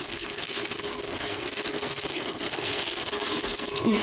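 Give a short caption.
Plastic crinkling and rustling, irregular and continuous, as a diamond painting canvas with its clear plastic cover film is handled by hand.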